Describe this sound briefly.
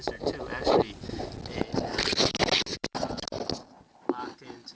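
Low, mumbled, half-whispered speech with scattered sharp clicks and light scrapes from hands handling a plastic oxygen-sensor wiring plug.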